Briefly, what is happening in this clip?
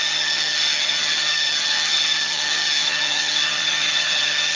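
Makita electric rotary polisher running at a steady speed, its foam polishing pad buffing a solid surface countertop to a gloss finish. The motor gives a constant whine with several steady tones.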